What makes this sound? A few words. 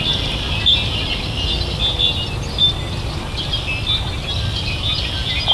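bird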